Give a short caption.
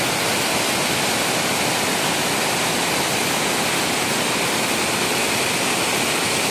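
Waterfall rushing steadily: an even hiss of falling water that never changes in level.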